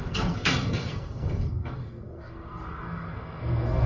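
Thyssenkrupp hydraulic elevator doors sliding shut, with a brief clatter about half a second in. Near the end the hydraulic pump motor starts with a steady low hum as the car begins to rise.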